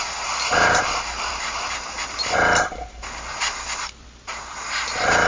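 Airbrush spraying paint, a faint steady hiss of air that stops briefly twice. Three short soft hums come about two seconds apart.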